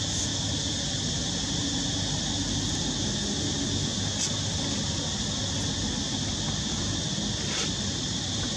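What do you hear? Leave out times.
A steady, even hiss, strongest in the high range, with a few faint clicks.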